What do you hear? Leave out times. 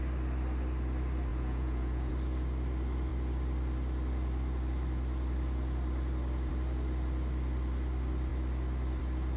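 A ferry's engine running with a steady, unbroken low drone and even hum.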